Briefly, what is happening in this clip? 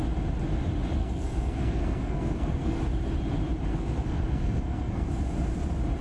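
Interior noise of an E5 series Shinkansen running at speed along a viaduct: a loud, steady low rumble that does not change.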